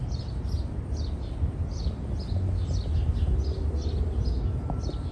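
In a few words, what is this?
bird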